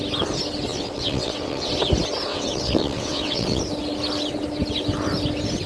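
Small birds chirping busily and continuously over a steady low hum from a distant railway locomotive.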